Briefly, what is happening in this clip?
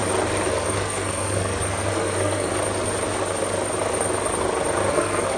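Search-and-rescue helicopter hovering low overhead, its rotor and engine noise loud and steady.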